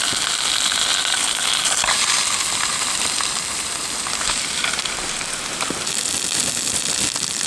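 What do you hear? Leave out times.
Sausages sizzling and crackling as they fry in oil in a camping frying pan over a gas canister stove. The sizzle starts suddenly as the first sausage goes into the hot pan and grows louder in steps as more are added.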